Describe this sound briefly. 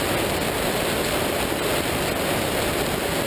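Steady wind rush on the microphone and water noise from an offshore performance powerboat running at speed, with a faint steady engine drone underneath.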